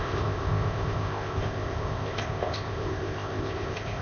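Steady low hum over an even background hiss, the room tone of a meeting room, with a faint click about halfway through.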